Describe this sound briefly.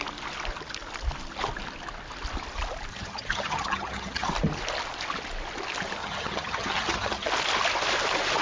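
River water rushing and splashing around a paddled wooden outrigger canoe, with occasional sharp knocks. It swells louder.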